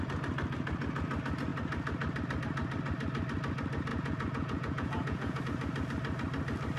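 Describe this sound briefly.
Single-cylinder diesel engine of a HINOTA two-wheel walking tractor running steadily with a fast, even chugging beat.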